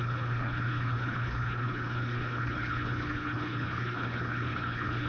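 Small motorboat's engine running steadily: an even hum under a steady hiss.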